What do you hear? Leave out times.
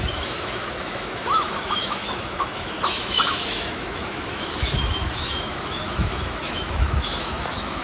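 Alexandrine parakeets chirping: many short, high chirps scattered throughout, with occasional low thumps.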